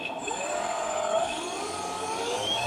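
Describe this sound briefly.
Two brushless weapon motors of a 30-pound featherweight combat robot spun up by radio control, turning the weapon pulley.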